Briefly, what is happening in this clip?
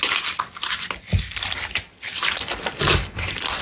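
Slime being squeezed and pressed by hand: a dense run of crackles, clicks and pops.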